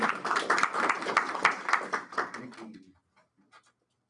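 A small group of people applauding with hand claps, dying away about three seconds in.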